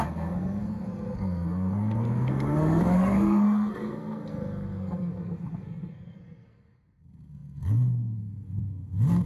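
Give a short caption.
Chevrolet Corvette C8 Stingray's 6.2-litre V8 revved in quick blips while parked, through a Kinney's aftermarket performance exhaust.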